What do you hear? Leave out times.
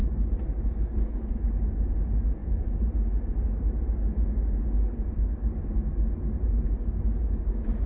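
A car driving slowly in city traffic, heard from inside the cabin: a steady low rumble of road and engine.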